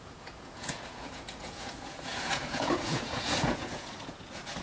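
A cardboard box being handled: rustling and scraping of cardboard, with a few sharp knocks about two and a half to three and a half seconds in.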